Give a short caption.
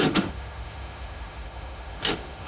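Four sharp plastic clicks and knocks from a film developing tank being opened and its reel handled to get the film out.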